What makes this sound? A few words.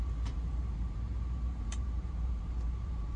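truck engine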